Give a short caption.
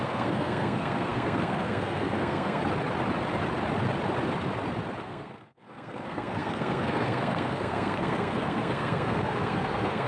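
River water rushing over rocks in shallow rapids, a steady hiss of moving water.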